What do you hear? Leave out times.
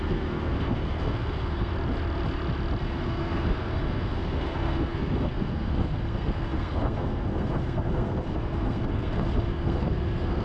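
Honda Super Cub C125's air-cooled single-cylinder engine and exhaust running steadily while riding, with wind rushing over the microphone.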